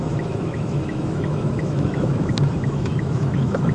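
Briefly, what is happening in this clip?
A car's engine and road noise heard from inside the cabin, growing louder.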